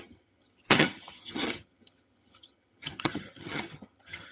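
Cardboard collectible box handled on a wooden desk: a sharp knock about a second in, followed by rubbing and scraping of cardboard, then more scuffing over the last two seconds.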